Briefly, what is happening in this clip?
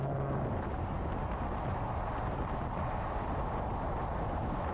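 Car driving at speed on a race track: steady engine, tyre and wind noise, with a low drone rising out of it a few times.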